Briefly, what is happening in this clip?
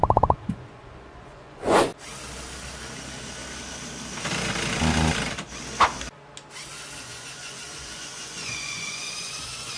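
A small electric Lego Technic motor whines and its plastic gear train whirs as a wheeled Lego vehicle drives up a 20° ramp under load. The whine wavers in pitch. It is broken a few times by sharp clicks and short gaps as one run gives way to the next.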